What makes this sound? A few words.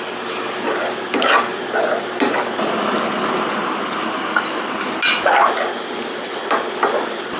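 simmering pan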